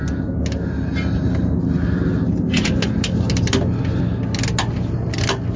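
Hand tools clicking and clinking as a ratchet with an extension and hex-bit socket is worked on a Smart car's transmission filler plug. There is a sharp clink at the start, then irregular single clicks.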